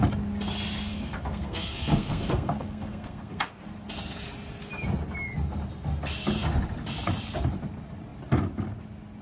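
Zoeller bin lifter on a Mercedes Econic refuse truck with a Faun Variopress body lifting, tipping and lowering two wheelie bins. Repeated short bursts of hissing air mix with clanks and knocks of the bins and the lifter. A steady hum from the truck stops about two seconds in.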